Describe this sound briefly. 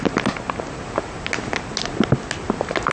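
Thin clear plastic bag crinkling as hands handle it, in irregular bursts with short pauses.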